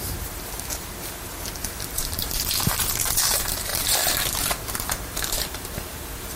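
A 2018 Bowman Baseball trading-card pack's shiny foil wrapper being torn open and crinkled by hand: a run of crackling tears and rustles starting about two seconds in and lasting around three seconds.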